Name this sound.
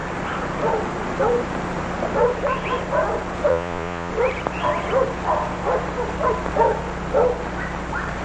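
dog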